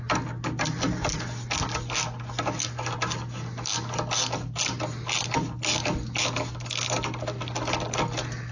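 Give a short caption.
Hand tools and metal fittings on the old motorcycle's front end clicking and clinking as parts are worked loose.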